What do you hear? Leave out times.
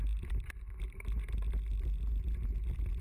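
Loud, constant wind rumble on an action camera's microphone during a fast mountain-bike descent, mixed with the rattle and rolling noise of the bike on a gravel track.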